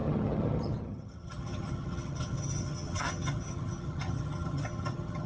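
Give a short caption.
Steady car cabin noise with a constant low hum for most of the time.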